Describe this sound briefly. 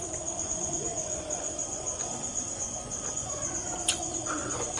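Crickets trilling steadily in the background, one high continuous note, under the soft sounds of a person eating with her hands: chewing and a few light clicks.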